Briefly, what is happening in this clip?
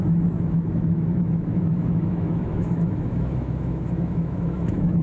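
Steady road noise inside a moving car's cabin.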